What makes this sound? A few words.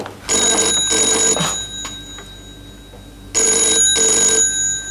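telephone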